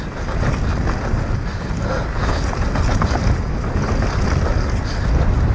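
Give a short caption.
A mountain bike descending fast over rough ground, heard from an action camera on the rider: wind buffeting the microphone, tyres rolling over dirt and rock, and constant rapid knocks and rattles from the bike.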